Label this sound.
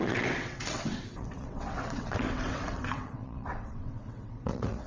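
laptop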